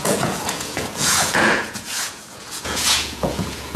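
Several knocks and clatters from vinyl flooring planks being handled and laid on the floor, the loudest about a second in.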